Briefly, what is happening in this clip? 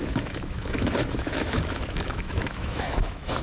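Clicks and knocks of a bass boat's deck storage hatch being opened and shut and tackle being rummaged through.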